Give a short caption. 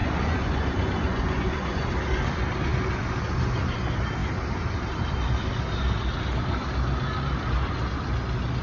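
Steady outdoor background rumble, strongest in the low end, with no distinct events.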